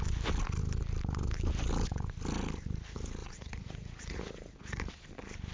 Sound effects > Animals
Perran - Happy resting cat sounds
Subject : Perran, a middle aged chonky female cat. Happy resting sounds. Date YMD : 2025 November 13th at 03h30 Location : Albi 81000 Tarn Occitanie France. Hardware : Dji Mic 3 as mic and recorder. Weather : Processing : Trimmed and normalised in Audacity.